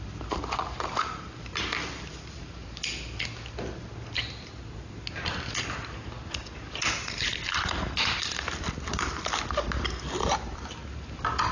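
Clear store-bought jelly slime being worked out of its plastic jar and squeezed in the hands: irregular sticky clicks and pops, sparse at first with a few plastic clicks from the jar, then thick and fast in the second half.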